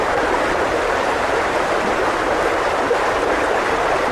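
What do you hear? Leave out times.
Creek water flowing in a steady, unbroken rush.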